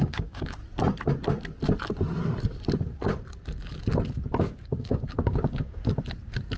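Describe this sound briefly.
A knife chopping plantain on a cutting board.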